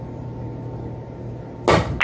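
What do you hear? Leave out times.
A soft draw shot on a pool table.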